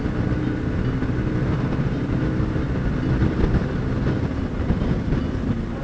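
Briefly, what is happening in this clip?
Motorcycle engine running steadily at cruising speed, heard from the bike, with wind and road noise.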